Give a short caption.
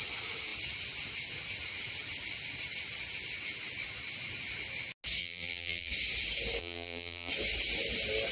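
A dense, steady chorus of summer insects, a high-pitched continuous buzzing.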